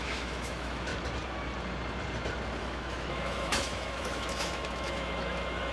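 Flatbed tow truck's engine running steadily during the recovery of a crashed work truck, with a faint steady whine over it and a single sharp metal clank about three and a half seconds in.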